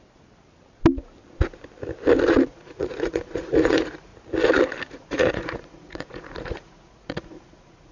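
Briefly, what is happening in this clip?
Handling and water noise picked up by an action camera's microphone through its sealed waterproof case while it is underwater.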